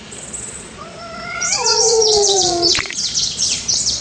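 Domestic cat giving a drawn-out warning yowl in a standoff with another cat. The yowl rises, then slides down in pitch over about two seconds, with harsh high hissing noise alongside. It ends in a sharp click about three seconds in.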